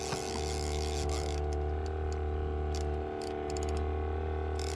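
Boat engine running steadily at trolling speed, with irregular sharp clicks from a fishing reel's ratchet as a hooked salmon is reeled in, most of them in the latter part.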